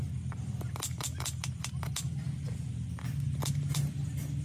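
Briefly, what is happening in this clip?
Kitchen knife chopping shallots and garlic on a wooden cutting board: sharp taps of the blade striking the board, in quick runs of several strokes with pauses between, over a low steady hum.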